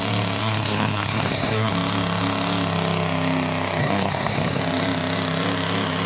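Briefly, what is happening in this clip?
Light pro diesel pickup's engine running at full throttle under load as it pulls a sled, steady and loud.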